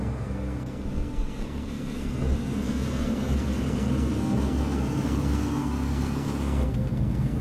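Ship's engine running with a low, steady rumble over water noise; the sound changes about six and a half seconds in.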